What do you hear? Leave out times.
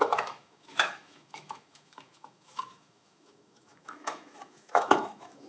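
Handling noise of parts being fitted into an open steel desktop PC case: plastic cable connectors pushed home and a graphics card and its metal slot bracket seated, giving scattered clicks, clacks and light rattles.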